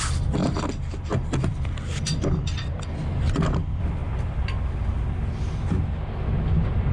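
Scattered metal knocks and scrapes from hand work on the concrete pump's wear parts, with a sharp ringing metallic clink near the end, over a steady low rumble.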